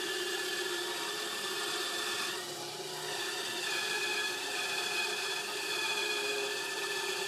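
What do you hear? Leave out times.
Bandsaw running with its blade cutting through a wooden vase blank, a steady hum under a rasping cutting noise.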